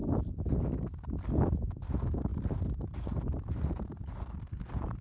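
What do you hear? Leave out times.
Footsteps crunching on snow, with irregular crunches and scuffs over a steady low rumble of wind on the microphone.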